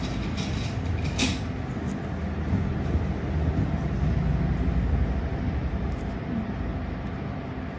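Steady low rumble with a faint hum, and one short click about one and a half seconds in.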